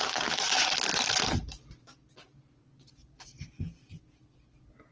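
A baseball card pack's foil wrapper crinkling as it is torn open, stopping after about a second and a half. A few faint rustles of the cards being handled follow.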